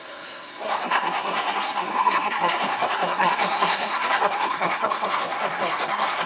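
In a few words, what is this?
scratchcard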